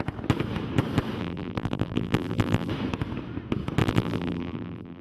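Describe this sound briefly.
Rubro 'Killer Instinct' fireworks cake firing its shells, bursting into a dense, continuous crackle.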